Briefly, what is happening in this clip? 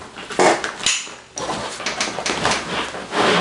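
Hands handling a nylon plate carrier and chest rig while fitting plastic Swift Clips: irregular rustling and scraping of the fabric and webbing.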